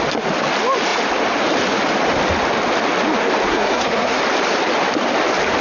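Shallow stream rushing over rocks in a steady, loud rush of water, with a few faint short knocks or splashes.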